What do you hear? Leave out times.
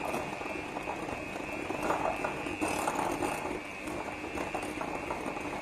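Electric hand mixer running steadily with a constant high whine, its beaters rattling as they shred cooked chicken in a bowl.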